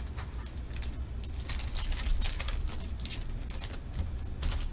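Pokémon trading cards and a foil booster pack being handled: an irregular run of quick rustles, flicks and crinkles.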